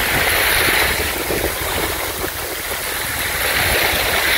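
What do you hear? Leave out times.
Wind rumbling on the microphone over small lagoon wavelets lapping on a sand beach.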